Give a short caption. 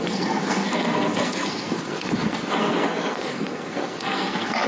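Sheep in a farmyard.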